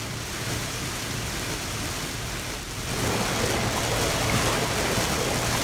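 Heavy rain falling on a car's windshield and roof while driving, heard from inside the car, with a low road rumble underneath. It fades in at the start and grows louder about halfway through.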